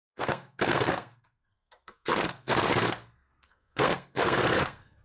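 Power impact wrench running in the cylinder head cover bolts on a Bajaj Pulsar 220 engine: three times, a short blip of rapid rattling followed by a longer burst of about half a second.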